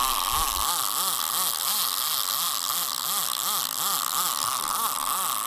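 Baitcasting reel's line-out clicker buzzing as line is pulled steadily off the spool by a boat running the bait out. It rises and falls in pitch about three times a second.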